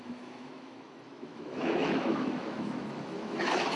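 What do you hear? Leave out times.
City street traffic.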